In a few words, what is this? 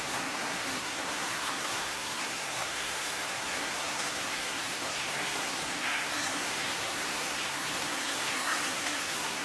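pouring water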